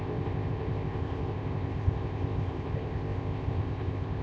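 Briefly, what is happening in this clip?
Cummins ISL9 inline-six diesel engine of a NABI 40-SFW transit bus, heard from inside the passenger cabin, running with a steady low drone and no change in pitch.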